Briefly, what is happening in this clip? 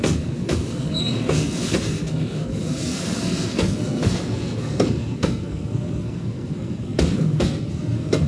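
Container freight train's flat wagons rolling past: a steady low rumble with sharp, irregularly spaced wheel clacks on the rails.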